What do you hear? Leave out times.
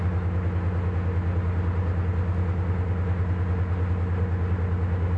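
Class 55 Deltic locomotive 55002 idling at a standstill, its Napier Deltic two-stroke diesel engines running with a steady deep drone.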